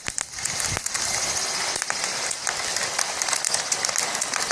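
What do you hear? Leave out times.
Newly lit wood campfire of split kindling, twigs and pine cones crackling in a metal fire stand as it catches, with sharp irregular pops throughout over a faint hiss.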